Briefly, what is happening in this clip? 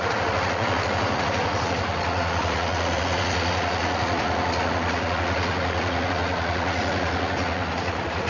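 Passenger cars of a train rolling by with a steady rumble and wheel clatter.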